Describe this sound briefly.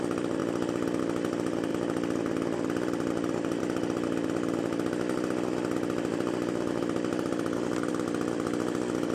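Echo string trimmer's small two-stroke engine idling steadily. The owner thinks it is running only on prime and needs a carburetor rebuild.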